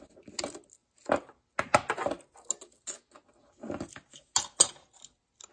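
Shimano Deore XT M8100 rear derailleur being taken apart by hand: a series of light clicks and clinks of small metal and plastic parts as the cage comes loose from the body and its spring is handled, the sharpest about one and a half seconds in.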